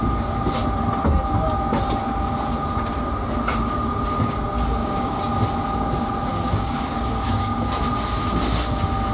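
A standing tram's onboard equipment hums steadily from the driver's cab, with two high tones held throughout. There is a single sharp click about a second in.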